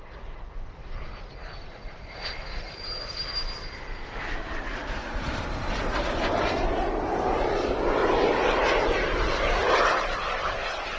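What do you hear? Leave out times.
A small aerobatic airplane's engine running through a display routine, its pitch sliding up and down as it manoeuvres and passes.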